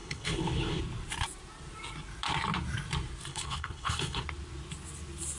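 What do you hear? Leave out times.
Scattered small clicks, taps and rustles of hands moving plastic toy figures and props on a tabletop.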